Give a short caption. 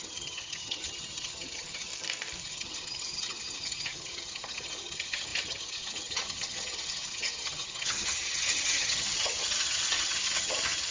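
Grass carp tail and bones frying in oil in a stainless steel pot: a steady crackling sizzle with many small pops.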